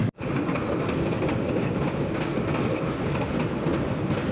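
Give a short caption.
Pakistan Railways express passenger train running at speed, heard from on board: a steady rumble and clatter of wheels on the rails.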